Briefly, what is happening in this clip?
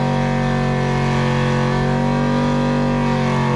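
Pickup truck engine revving hard through a burnout, with its tyres spinning.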